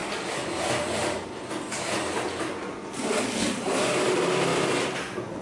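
JUKI industrial lockstitch sewing machine stitching in short runs, the loudest run starting about three seconds in and lasting close to two seconds.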